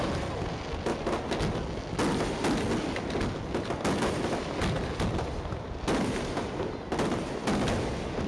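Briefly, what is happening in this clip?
Aerial firework shells bursting in a dense barrage: many sharp bangs one after another over a continuous rumble.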